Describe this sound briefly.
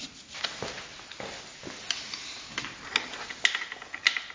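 Hand socket ratchet clicking in runs of quick, even clicks, with tools and metal engine parts knocking and rubbing between runs.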